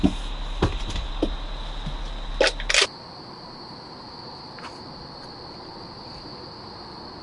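Knocks and clatters of someone rummaging inside a car, over a low hum, for about three seconds. They cut off suddenly, leaving a quiet steady background with a constant high-pitched drone.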